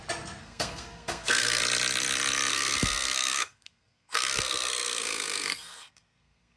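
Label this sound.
impact driver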